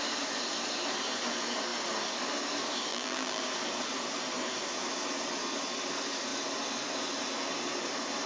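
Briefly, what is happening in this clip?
Countertop electric blender running steadily, blending apple pieces with yogurt, oat bran, chia and flaxseed into a smoothie.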